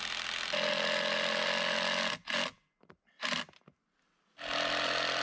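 Cordless drill running in long pulls with short trigger taps between, its pitch dropping under load about half a second in, as when driving screws into wood.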